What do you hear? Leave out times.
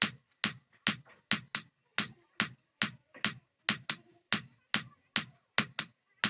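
Hand hammer forging a hot steel bar on a steel block anvil.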